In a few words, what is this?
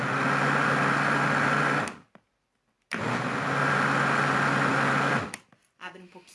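blender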